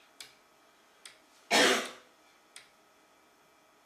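A man coughs once, loudly, a little under halfway through. Around it come three short sharp clicks from the front-panel toggle switches of a homebuilt TTL computer, flipped as its clock is single-stepped.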